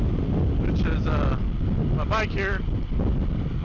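Heavy wind buffeting on a helmet-mounted microphone on a Yamaha WR450F dirt bike at road speed: a loud, continuous low rumble. Two short snatches of the rider's voice come through it.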